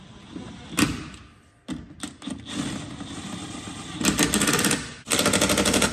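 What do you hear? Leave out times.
Pneumatic impact wrench hammering in bursts.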